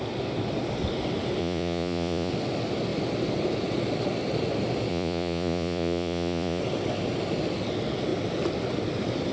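A small creek running over a riffle: a steady rush of water.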